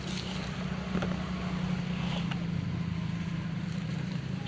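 A steady low engine drone, with a few faint clicks over it.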